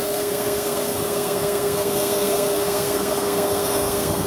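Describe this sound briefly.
Electric motorbike powered by Makita tool batteries riding along at steady speed: its motor gives a constant whine over a low rumble of wind and road noise.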